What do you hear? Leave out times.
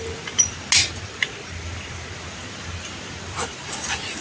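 Flint and steel being struck by hand to throw sparks.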